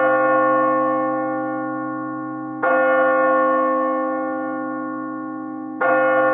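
A church bell tolling three slow strokes about three seconds apart, each struck sharply and ringing on as it slowly dies away.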